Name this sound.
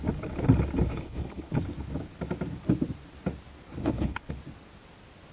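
kayak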